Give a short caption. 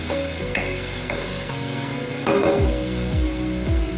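Sliced carrot and bell peppers sizzling in hot oil in a frying pan, tipped in all at once and stirred with a wooden spoon that clicks and scrapes against the pan now and then.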